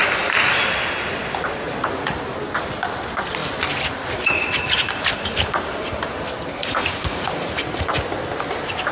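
Table tennis ball clicking back and forth in a doubles rally: sharp, irregular taps of the celluloid ball on rubber paddles and the table top. A brief high squeak comes a little under halfway through.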